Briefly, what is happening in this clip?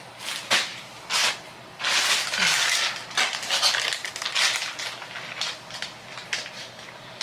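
Plastic garment bag and dress fabric crinkling and rustling as the dress is handled and folded. The crackly rustling comes and goes.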